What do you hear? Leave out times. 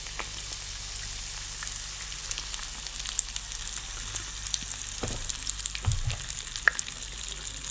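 Fizzy drink crackling and hissing as it is poured from a glass bottle into jelly cups.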